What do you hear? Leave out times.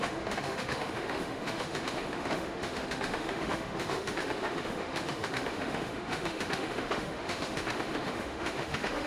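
Freight train of empty sulphur cars rolling past at speed: a steady rumble with rapid clicking and clatter of steel wheels over the rail joints.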